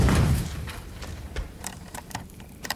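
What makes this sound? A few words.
body fall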